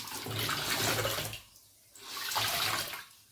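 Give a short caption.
Water running and splashing in three bursts.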